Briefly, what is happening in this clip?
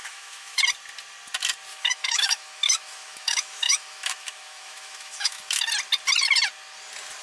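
Irregular clinks, clicks and short scrapes of hand tools and plastic and metal parts as the carburetor and air-cleaner housing are refitted on a Briggs & Stratton single-cylinder engine, with a few brief squeaks among them.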